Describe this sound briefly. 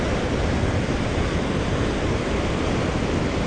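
Steady rushing of river water pouring over a low dam's spillway.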